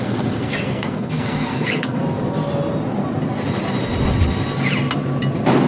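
Handheld power tools running in three short bursts while bolts are driven into an aluminium engine crankcase, with sharp metallic clicks between them, over a steady machine hum.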